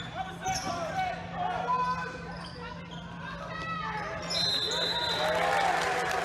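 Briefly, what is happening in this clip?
Basketball game sounds in a gym: the ball bouncing on the hardwood, short squeaks and shouts from the court.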